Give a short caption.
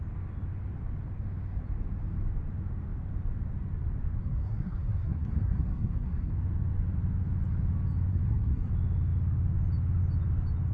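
Wind buffeting the microphone.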